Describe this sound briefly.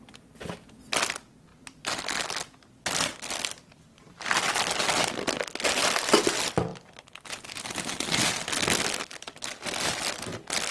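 Clear plastic bags of Lego Technic parts crinkling as a hand rummages through them.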